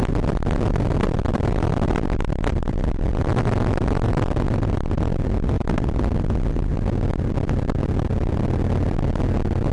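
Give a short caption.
Loud, steady running of a Kawasaki Vulcan 1600 Nomad's V-twin engine while riding in traffic.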